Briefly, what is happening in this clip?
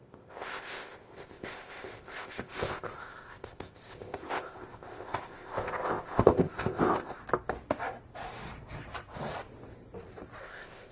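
Hands rubbing and creasing a large sheet of heavyweight gessoed watercolour paper, the stiff sheet rustling irregularly as it is pressed, lifted and flexed.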